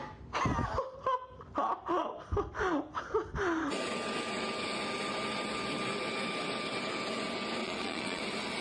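Short vocal sounds that rise and fall, then, from about three and a half seconds in, a YardWorks leaf blower running steadily: a rushing hiss with a thin high whine.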